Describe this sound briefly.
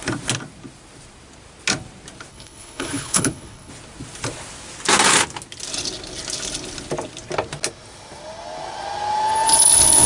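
Scattered clicks and knocks.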